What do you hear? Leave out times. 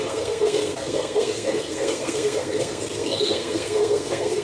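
Steady running, splashing water.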